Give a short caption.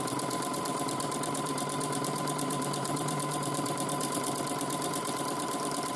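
Domestic sewing machine running continuously while free-motion quilting, the needle stitching rapidly over a steady motor whine. The motor's pitch rises and falls a little now and then as the stitching speed changes.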